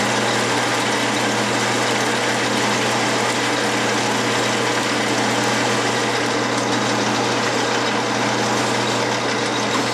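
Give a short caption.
Clausing metalworking lathe running steadily with an insert boring bar taking the last boring pass through an aluminum ring: a steady motor and spindle hum with a hiss of cutting over it.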